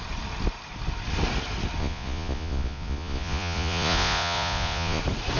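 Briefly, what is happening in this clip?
Freshly rebuilt Gen VI 454 big-block Chevy V8 idling at operating temperature during its first run-in, running smooth and quiet.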